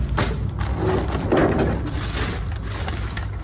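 Plastic packaging bag and crumpled wrapping sheet crinkling and rustling as they are handled and pulled off, with a few sharp crackles, the loudest about one and a half seconds in.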